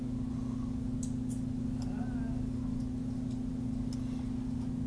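Steady low electrical hum with a few faint scattered clicks, typical of a computer mouse being clicked while a selection is drawn.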